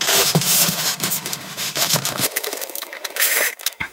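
Vintage Barbie Mountain Ski Cabin vinyl play-set case being opened and folded out by hand: faint rustling and crinkling of the stiff vinyl with small clicks, thinning out in the second half.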